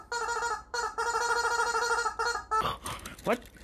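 Rubber chicken squeeze toy squawking: three squawks on one steady, reedy note, the last held for nearly two seconds before it stops.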